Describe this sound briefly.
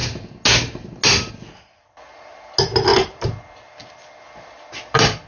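Repeated hammer blows on the seized piston and gland of a rusty Massey Ferguson GC2310 loader hydraulic cylinder, knocking them out.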